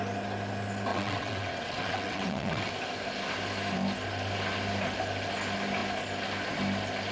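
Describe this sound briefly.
Candy Nova CN146 front-loading washing machine running in its final rinse: a steady electric hum, with irregular surges and knocks from the turning drum for most of the first two thirds.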